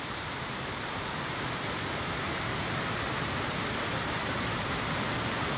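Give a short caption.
Heavy hailstorm with rain, hail coming down hard on pavement: a dense, steady rush that slowly grows louder.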